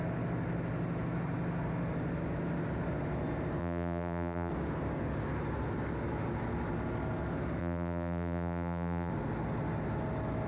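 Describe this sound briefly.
A ship's engine-room generator engine running steadily, a loud, even machinery drone with a low hum that does not change.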